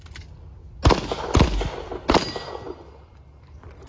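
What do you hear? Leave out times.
Pistol shots fired in a course of fire.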